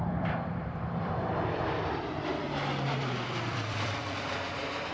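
The four turboprop engines of a C-130J Super Hercules, heard as a loud propeller drone as the aircraft flies low overhead. Its pitch drops about halfway through as the aircraft passes by.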